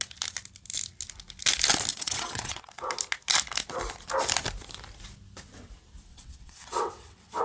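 Foil wrapper of a Yu-Gi-Oh! booster pack crinkling and tearing as it is ripped open by hand, in a run of sharp rustles over the first five seconds. Near the end come two short voice-like calls.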